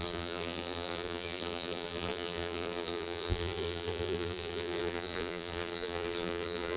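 Outdoor ambience: short high chirps repeating roughly twice a second, irregularly, over a steady low hum.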